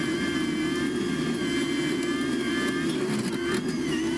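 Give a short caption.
Caterpillar 297C compact track loader's diesel engine running steadily under load, with the high whine of its hydraulically driven bush hog cutting brush.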